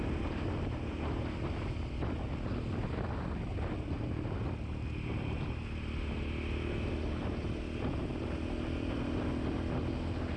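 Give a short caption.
Motorcycle riding at road speed, its engine running steadily, heavily buffeted by wind noise on the microphone.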